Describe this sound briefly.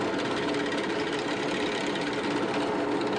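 A few light clicks.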